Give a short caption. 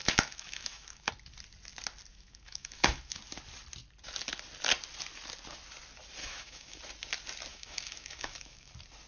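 Newspaper wrapping and plastic bubble wrap being torn open and unwrapped by hand: continuous crinkling and rustling, with a few sharp cracks along the way.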